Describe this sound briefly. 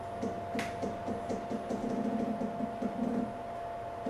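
Stepper motors of the Sixi robot arm whirring as the arm drives through a move, their pitch shifting up and down with the joints' speed, over a steady hum, with a few sharp clicks.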